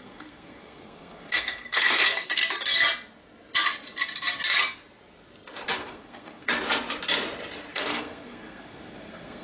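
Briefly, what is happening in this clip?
Metal canning lids and screw bands clinking and clattering against an enamel canning pot and its wire rack as they are fished out of hot water with a magnetic lid lifter.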